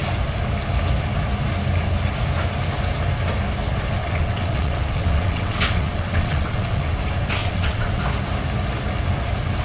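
Large pot of chicken feet at a rolling boil on the stove: a steady low rumble of bubbling, with a few small pops and clicks. The sound cuts off near the end.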